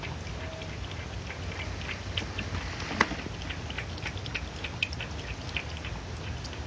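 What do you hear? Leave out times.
Cat lapping water from a bowl.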